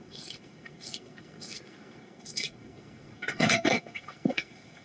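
Scissors cutting through fabric: a series of short, crisp snips about half a second apart, followed by two louder knocks about three and a half seconds in.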